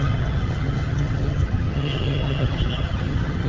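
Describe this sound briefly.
Steady low rumble of street traffic.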